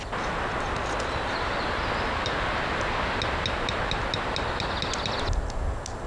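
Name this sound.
spoon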